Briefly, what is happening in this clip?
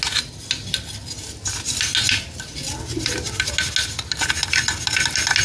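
Small paintbrush scrubbing inside the motor housing of a handheld electric circular saw, a run of short dry scratching strokes against the casing.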